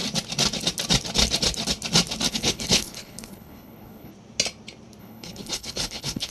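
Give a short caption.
Food being grated by hand on a stainless steel box grater: quick, repeated rasping strokes.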